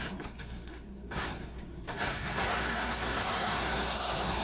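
A sheet of paper being sliced by a freshly sharpened chef's knife. A few short crinkles are followed, from about two seconds in, by a long steady hiss of the blade running through the paper. The blade cuts cleanly, which shows it is sharp.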